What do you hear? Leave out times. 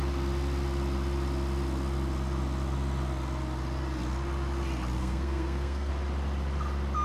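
Bobcat skid-steer loader's engine running steadily, its pitch sagging briefly a couple of times as it works.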